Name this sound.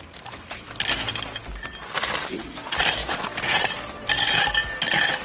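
stones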